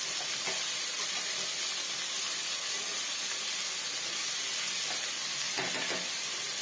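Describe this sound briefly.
Shredded cabbage hissing and sizzling steadily in hot oil in a kadai, just after being added to the pan. A spatula scrapes through the vegetables now and then as they are stirred.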